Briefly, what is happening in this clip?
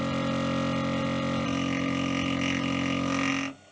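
Milling machine spindle running with a small endmill cutting a pocket in a metal toolholder.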